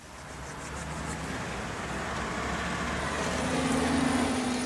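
Road traffic in a city street fades in over the first second or so: vehicle engines running as a steady rumble, with a held engine hum coming in about three seconds in.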